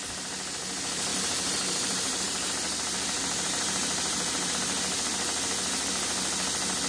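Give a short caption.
Angle grinder running steadily on steel.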